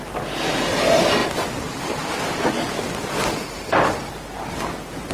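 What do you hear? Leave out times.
Altar server's handling sounds as he lifts and carries the altar missal.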